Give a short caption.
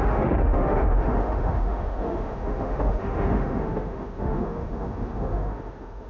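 Thunder.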